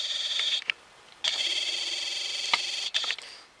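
A camera's zoom motor whines as the lens zooms out. It runs in two stretches, a short one and then, after a brief pause, a longer one, with a few faint clicks.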